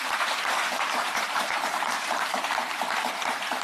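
An audience applauding steadily, many hands clapping at once.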